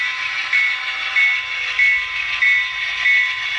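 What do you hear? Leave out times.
Athearn Genesis HO scale GP9 model locomotive's sound decoder playing a diesel engine running, through a small onboard speaker with no deep rumble.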